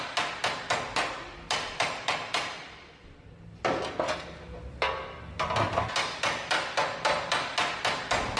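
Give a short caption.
Hammer beating sheet-metal car body panels, the work of panel beating.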